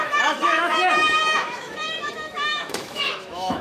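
Shouting from ringside during a kickboxing bout: several high-pitched voices yelling over one another, one call held for about half a second. A single sharp smack cuts through about three seconds in.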